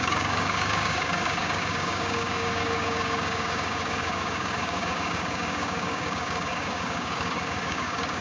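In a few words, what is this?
tractor engine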